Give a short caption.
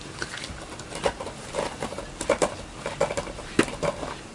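Fingers scratching and tapping on a quilted fleece rug.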